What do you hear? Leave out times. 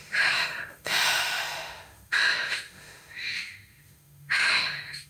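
A woman breathing hard.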